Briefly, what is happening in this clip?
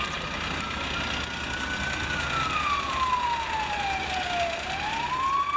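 Police car siren sounding a slow wail that rises, falls and rises again.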